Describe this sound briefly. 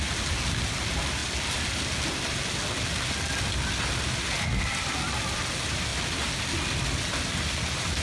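Hail and heavy rain falling, a steady dense patter on pavement, grass and a brick ledge.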